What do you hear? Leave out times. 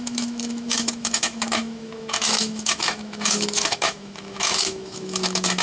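White 3D-printed plastic folding fan blades clicking and clattering against each other as the fan is spread open and folded shut, in several quick bursts of clicks. A faint steady hum slowly drops in pitch underneath.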